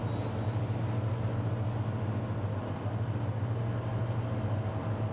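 Boat engine running with a steady low drone, heard from on board while under way on the river.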